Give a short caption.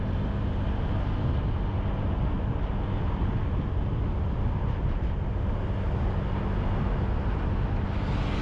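Ride-along sound from a motorcycle in city traffic: steady wind and road rumble with a low engine hum.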